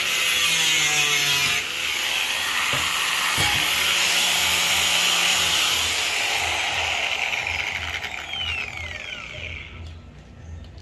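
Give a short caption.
Angle grinder with its disc cutting into a steel angle bar, a loud hissing grind.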